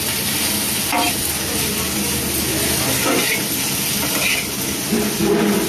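Chopped okra frying in oil in a metal pan with a steady sizzle, while a steel spoon stirs it and scrapes against the pan a few times, loudest near the end.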